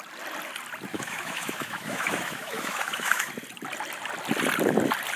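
Small waves lapping and splashing in shallow water around the feet at the shoreline, swelling about a second in and louder again near the end.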